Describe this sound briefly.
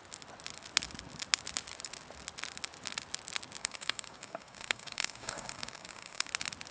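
Wood campfire crackling, with a dense run of irregular small pops and snaps and one louder knock late on.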